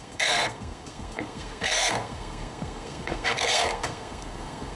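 Chisel scraping the molded plastic feed rib inside a Saiga 12 shotgun magazine body: three hard strokes about a second and a half apart, shaving off molding burrs and high spots so the shells will have clearance.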